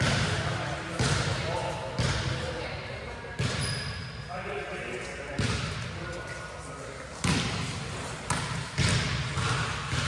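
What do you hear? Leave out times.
A volleyball being hit and bouncing on a hardwood gym floor.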